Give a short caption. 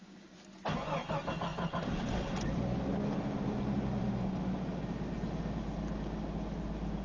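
1993 Jeep Cherokee engine being cold-started.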